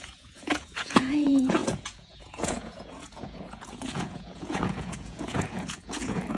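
A horse breathing and snuffling right at the microphone, with short clicks and rustles from its muzzle and mouth. A woman hums a short "mhm" about a second in.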